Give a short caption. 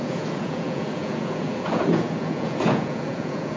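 Steady hum inside the cabin of a 701-series electric train.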